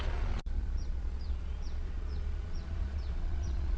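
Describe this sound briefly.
Steady low rumble of a heavy diesel engine running.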